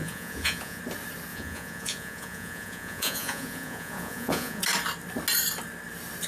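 Ceramic plates and a spoon clinking against each other and on a glass tabletop during a meal: a few scattered short clicks, the loudest about four and a half seconds in.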